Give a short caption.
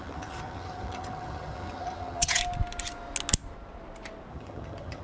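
Zipline trolley pulleys whining along the steel cable, the whine slowly falling in pitch.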